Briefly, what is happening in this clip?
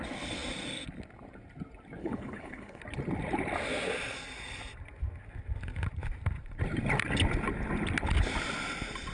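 A scuba diver's regulator breathing underwater.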